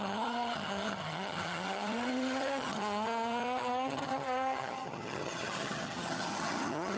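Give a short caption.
Rally car engines revving hard at speed, the pitch climbing and dropping repeatedly through gear changes and throttle lifts as cars pass one after another.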